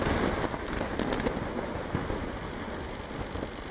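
Rumble of a demolition explosion at the base of a high-rise office building, dying away slowly over several seconds as the smoke spreads.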